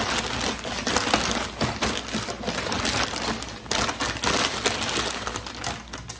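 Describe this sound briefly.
White plastic mailer bag crinkling and rustling as it is pulled and torn open by hand.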